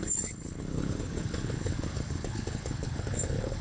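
Trials motorcycle engine running at low revs, with a short louder burst about half a second in.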